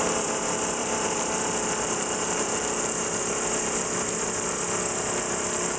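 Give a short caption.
FPT Ronin floor-type CNC boring mill threadmilling the throttle end of a steel locomotive dry pipe under flood coolant: a steady machine hum with several held tones over a continuous hiss.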